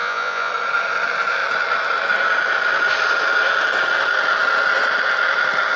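Model train running along the track: a red model diesel locomotive hauling coaches, with wheels rattling on the rails and a steady high motor whine, getting a little louder about two and a half seconds in as it passes close.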